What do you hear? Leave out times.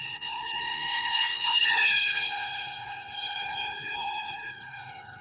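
Radio-controlled model airplane's motor whining at a high pitch.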